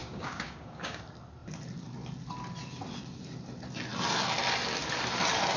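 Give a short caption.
Glutinous rice in coconut milk stirred by hand in a wok, with wet swishes and many small clicks.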